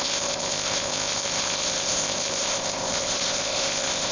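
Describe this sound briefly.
Shielded metal arc (stick) welding with a 3/32-inch E7018 rod at 91 amps on a BlueArc 200STI inverter welder: a steady crackling sizzle of the arc.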